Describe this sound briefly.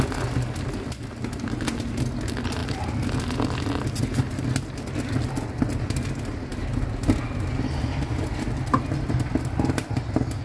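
A wood fire burning in the firebox of a wood-burning stove, crackling and popping over a steady low rumble of flames.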